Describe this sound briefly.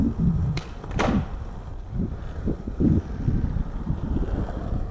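Skateboard on Spitfire Formula Four 52 mm urethane wheels being pushed and rolling over smooth concrete, a continuous rumble that swells and eases.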